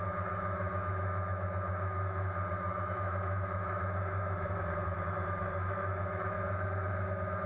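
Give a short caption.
DJI Phantom quadcopter's four motors and propellers buzzing steadily in flight, heard from the GoPro mounted on the drone.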